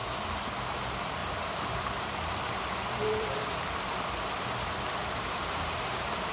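Heavy rain falling steadily, an even hiss, with a single short low note about two and a half seconds in.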